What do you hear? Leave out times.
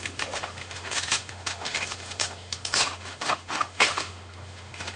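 Plastic wrap crinkling and tearing as it is pulled off a product box.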